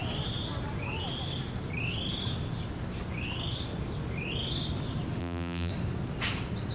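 A songbird repeating a short, rising whistled note about once a second, switching to a quicker double-arched note near the end, over a faint, steady low background hum. A single sharp click sounds near the end.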